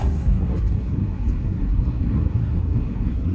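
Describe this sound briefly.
Steady low rumble of a car's engine and tyres on a snow-covered road, heard inside the cabin.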